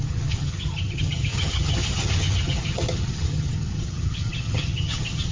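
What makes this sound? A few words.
bird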